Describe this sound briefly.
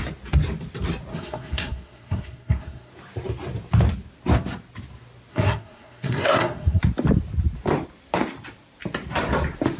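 Footsteps and irregular knocks of someone walking through the house and out a door.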